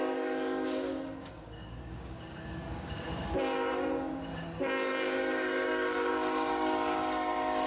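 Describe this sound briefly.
Canadian National diesel locomotive's air horn sounding the grade-crossing signal as it passes.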